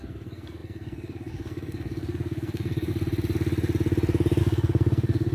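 A small motorcycle engine running with a low, fast putter, growing steadily louder as it draws near and loudest near the end.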